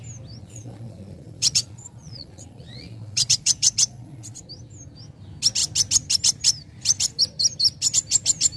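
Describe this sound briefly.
Young male kolibri wulung sunbird singing.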